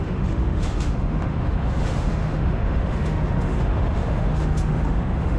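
Steady low rumble of outdoor noise, with a faint steady engine-like hum coming in about three seconds in.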